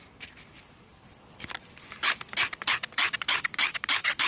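Knife blade scraping a sheet of silver birch bark into fine dust for tinder. Faint at first, then from about two seconds in a quick run of scraping strokes, about five a second.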